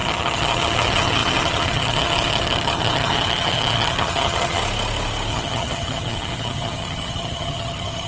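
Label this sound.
truck engine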